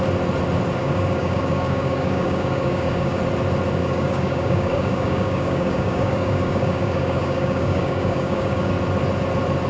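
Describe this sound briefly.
An engine running steadily at one constant speed, a continuous hum that never changes.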